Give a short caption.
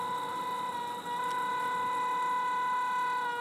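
Electric locomotive's horn (WAP-7) sounding one long, loud, steady blast that starts sharply and is held on.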